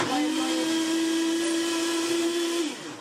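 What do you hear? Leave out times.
A few handling knocks.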